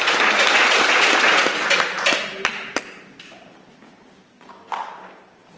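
Spectators applauding and clapping at the end of a table tennis rally, the applause dying away over about three seconds.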